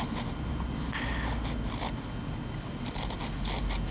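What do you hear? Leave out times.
Gloved fingers rubbing caked dirt off a small wheat cent, a run of light scratchy ticks and scrapes, done to clean the coin enough to read its date.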